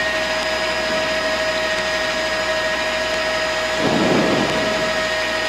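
Steady hiss with two steady tones on a two-way radio channel: an open carrier keyed with nobody talking. A brief muffled swell of noise comes about three and a half seconds in.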